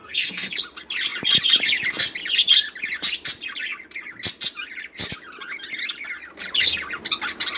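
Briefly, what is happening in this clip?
A flock of budgerigars chattering, a continuous mix of rapid warbling chirps and squawks, dotted with short sharp clicks.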